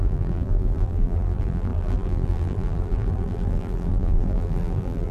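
Steady low rumble of city ambience with wind buffeting the microphone, and a faint steady hum underneath.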